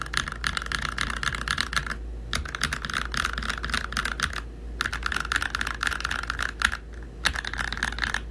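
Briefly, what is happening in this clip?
Fast typing on an NK65 Entry Edition mechanical keyboard with Creampaca switches and Akko Neon double-shot keycaps.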